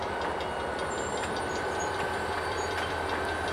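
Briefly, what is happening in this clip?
Two diesel locomotives running light past the listener and pulling away down the track.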